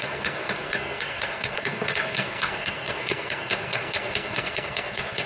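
Working cocker spaniel bitch panting just after giving birth, an even run of short breaths about four a second. Her owner takes the panting as a sign that another puppy may still be waiting to come.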